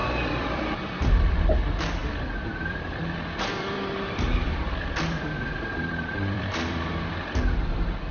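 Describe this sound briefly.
Jeep Wrangler JL driving slowly over a rough dirt and slickrock trail: a low engine rumble that rises and falls.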